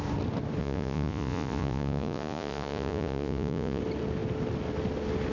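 A boat's motor running at a steady hum, with wind buffeting the microphone.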